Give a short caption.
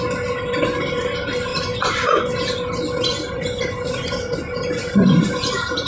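Outdoor ambience: a few scattered bird chirps over a steady low hum, with a couple of short handling sounds.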